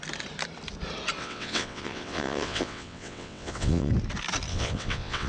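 Ice axe and crampon points tapping and scraping against waterfall ice in a scatter of short, sharp clicks. A low rumbling burst on the microphone comes about four seconds in.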